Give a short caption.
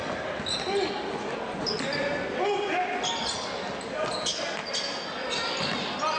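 Basketball game in a gymnasium: a ball bouncing on the hardwood floor and quick knocks and clicks from play, over crowd chatter and shouts echoing in the large hall.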